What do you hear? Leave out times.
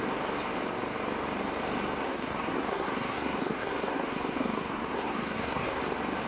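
Helicopter running on a ship's flight deck, its rotor and turbine making a steady, unbroken noise with a constant high whine over it.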